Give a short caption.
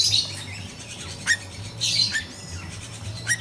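A finch-billed myna (jalak rio-rio) calling over and over.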